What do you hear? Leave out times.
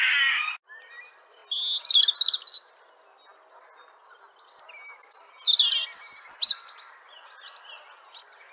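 A sequence of animal calls.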